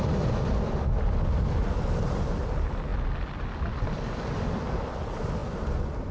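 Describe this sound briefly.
Sea surf washing onto the shore, with wind rumbling on the microphone.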